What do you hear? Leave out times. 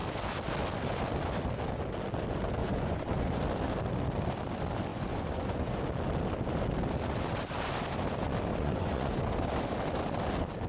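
Steady wind noise buffeting the microphone of a camcorder mounted on a hang glider's keel while the glider flies.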